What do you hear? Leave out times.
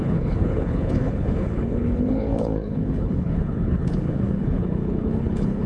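Motorcycle engine running steadily as the bike is ridden along a road, with wind and road noise on a bike-mounted camera.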